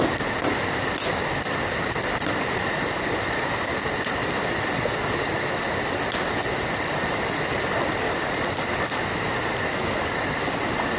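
A steady, high insect trill with fast, even pulses. A few sharp clicks are scattered through it, the loudest about a second in and again about three quarters of the way through.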